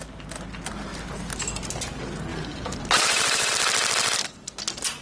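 A Tokyo Marui HK416D airsoft electric rifle (AEG) fires one full-auto burst of about a second and a half, about three seconds in, a fast even rattle of shots that stops abruptly.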